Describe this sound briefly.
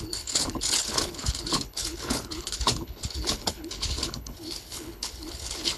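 Metal coconut-tree climbing device rattling and clicking as its frames and grip chain are shifted up the trunk step by step.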